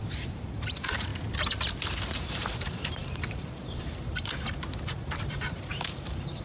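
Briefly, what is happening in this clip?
Long-handled loppers snipping through bare fruit-tree branches.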